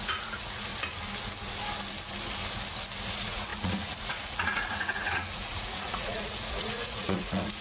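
Onions, tomatoes and ground spices sizzling in hot oil in a nonstick kadai, stirred with a slotted spatula. There are a few brief knocks and a short scrape about halfway through.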